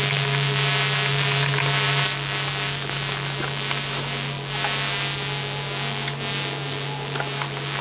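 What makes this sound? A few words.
hum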